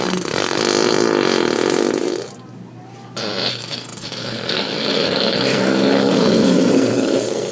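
A sleeping man snoring loudly: two long, buzzing snores, the first lasting about two and a half seconds and the second about four and a half, with a quieter breath between them.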